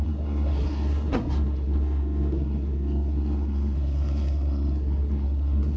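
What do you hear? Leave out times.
Kobelco SK135SR excavator's diesel engine running steadily under load, heard from inside the cab, with a hydraulic whine that comes and goes as the boom and bucket work the mud. Scattered short knocks and clanks.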